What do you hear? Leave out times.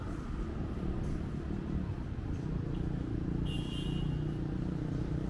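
City street ambience: a steady rumble of road traffic, with people's voices talking nearby at times.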